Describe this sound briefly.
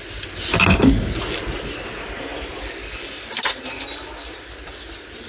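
Scattered clicks, taps and knocks of hands and tools working around a Yamaha R1's engine bay, fitting silicone hoses and their clamps.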